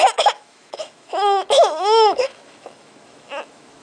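Infant crying: a few short sobbing cries, then about one and a half seconds in two long wailing cries whose pitch rises and falls, after which the crying dies down to a quiet whimper.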